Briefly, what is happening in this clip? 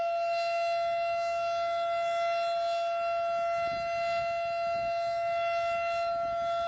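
A 1954 Federal Sign & Signal Model 7 warning siren sounding its full alert: a loud, low tone held steady at one pitch, with overtones.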